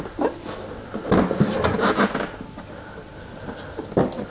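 Handling noises from the automatic pet feeder unit as it is turned and examined: a sharp knock about a second in and another near the end, with scattered light clicks and rustles between.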